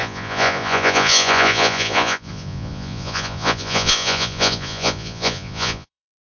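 Softball bat hitting pitched balls during batting practice: two sharp cracks, one about a second in and another about four seconds in, with scuffing and crackle of feet on the infield dirt between them. The sound cuts off suddenly about six seconds in.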